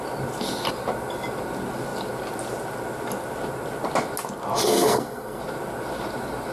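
Eating sounds from a person eating beef stew and bread: a few light clicks of a metal spoon against the plate, then a short, loud slurp from the spoon about four and a half seconds in, over a steady room hum.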